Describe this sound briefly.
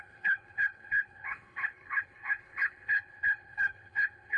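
Turkey calling.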